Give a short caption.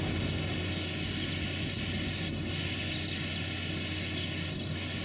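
Steady low drone of distant tractor engines, with a few short bird chirps over it.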